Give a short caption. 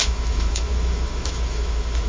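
Light scattered clicks.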